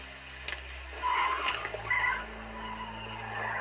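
A car's tyres squealing as it pulls away: two short squeals, a little over a second in and about two seconds in, then a fainter scrub. A steady low electrical hum from the recording runs underneath.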